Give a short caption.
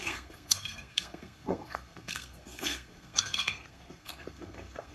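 Close-miked eating: a metal spoon clinking and scraping against the bowl and plates at irregular intervals, mixed with chewing and slurping as whole boiled eggs and noodle soup are eaten.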